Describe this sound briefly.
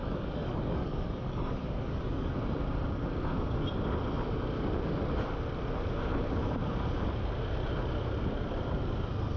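Motorcycle on the move: a loud, steady rush of wind and road noise with the engine underneath.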